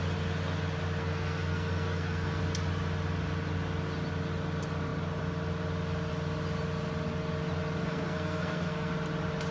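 Steady low machine hum with a constant tone over it, unchanging throughout, and two faint high clicks about two and a half and four and a half seconds in.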